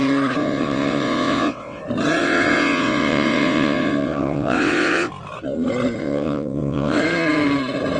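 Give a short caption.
A pig's long, drawn-out calls, one after another with brief sharp breaks between them, about six in all.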